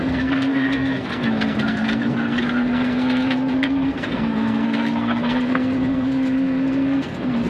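Peugeot 106 rally car's engine at full throttle on a gravel stage, heard from inside the cabin, its pitch stepping up and down with the gear changes. Loose gravel ticks and rattles against the underbody throughout.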